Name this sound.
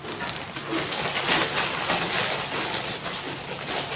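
plastic bag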